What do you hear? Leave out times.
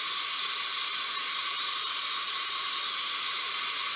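Acetylene brazing torch flame hissing steadily while it heats the filter drier's copper joint for brazing.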